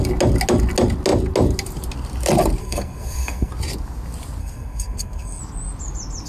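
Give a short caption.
Hammer striking a screwdriver driven as a chisel into a VW T4 Transporter's rotten steel sill, knocking out expanding foam and filler.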